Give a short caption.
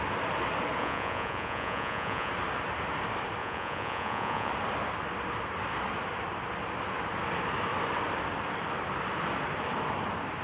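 Steady noise of dense motorway traffic.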